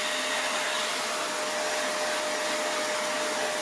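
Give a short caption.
Shark Rotator Professional Lift-Away (NV501) vacuum running steadily with its dusting brush attachment on carpet pile. The steady rush of suction carries a constant whine from the motor.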